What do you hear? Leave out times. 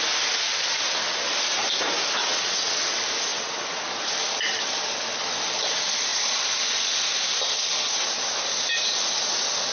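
Commercial gas wok burner running at full flame under a wok of stir-frying duck, a loud steady hiss with food sizzling.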